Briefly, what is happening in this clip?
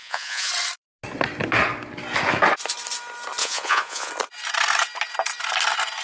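Hands rubbing and scraping against plywood in uneven strokes while working screen mesh into a plywood boat outrigger, broken by abrupt cuts between short stretches of work.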